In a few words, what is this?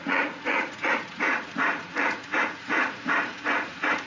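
steam locomotive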